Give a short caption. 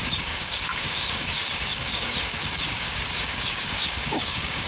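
Chickens cheeping with quick, high, falling peeps throughout.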